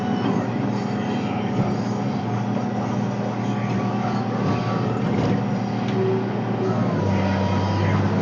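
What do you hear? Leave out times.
Caterpillar 525B skidder's diesel engine running steadily as the machine travels, heard from the operator's cab.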